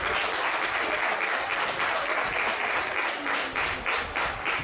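Spectators clapping and applauding at a youth football match, thinning to more scattered claps near the end.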